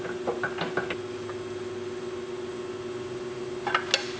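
Floor jack being slowly let down under a motorhome's lower control arm as the front coil spring extends: a few light clicks, then a quick run of sharper, louder clicks about four seconds in, over a steady background hum.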